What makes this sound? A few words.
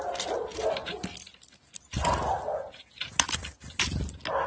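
dog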